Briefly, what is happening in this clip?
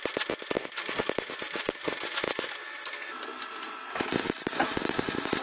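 MIG welder tacking patch steel into a car's floor pan, giving an irregular crackle of spatter.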